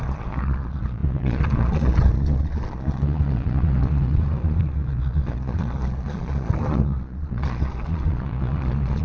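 Wind buffeting an action camera's microphone during a fast e-mountain-bike descent, over a dense rumble of tyres on a dirt and gravel trail with scattered rattles and knocks from the bike.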